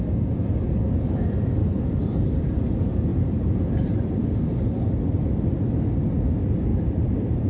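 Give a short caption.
Steady engine and airflow noise heard inside an airliner cabin in flight at low altitude, deep and even, with a faint steady hum above it.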